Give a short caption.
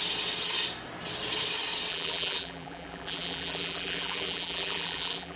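Small gouge making repeated push cuts on a Bradford pear bowl blank spinning on a wood lathe at about 688 RPM.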